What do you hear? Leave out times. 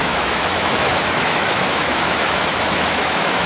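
A creek running high, its fast water rushing steadily.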